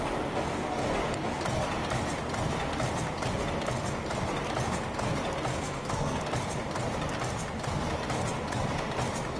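Mill steam engine running at steam pressure: a steady mechanical clatter with rapid, uneven clicking.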